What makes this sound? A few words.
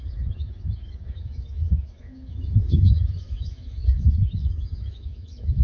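bird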